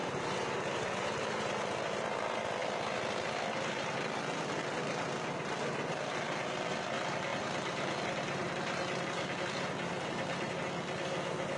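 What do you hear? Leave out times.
Engine-driven grass chopper running under load as grass stalks are fed in and shredded.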